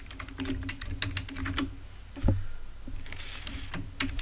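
Typing on a computer keyboard: a quick run of keystrokes, one heavier knock about halfway through, then a few more keys.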